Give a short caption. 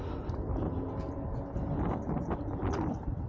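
Wind buffeting the microphone over road noise while riding an electric scooter.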